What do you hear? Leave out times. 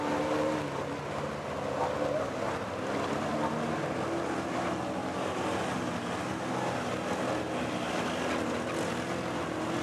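ATV engines revving as quad bikes drive through a shallow river, the engine pitch rising and falling, over a steady rush of splashing water.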